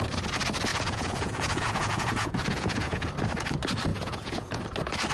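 Microfiber towel wiping soap foam off a car's textured plastic interior door panel: an irregular scratchy rubbing with many small knocks of hand and towel against the panel.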